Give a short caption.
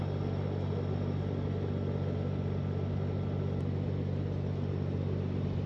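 Narrowboat engine running at a steady cruising speed, an even low drone with a steady rushing noise of wind and water over it.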